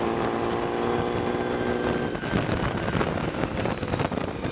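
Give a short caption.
Engine of a 1934 Alfa Romeo Monza 8C replica running hard on the road, heard from the open cockpit over wind rush. Its pitch climbs and drops back several times.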